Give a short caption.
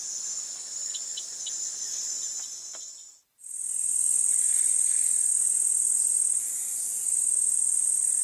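Insects droning in high, steady chorus, changing in pitch and loudness at several cuts.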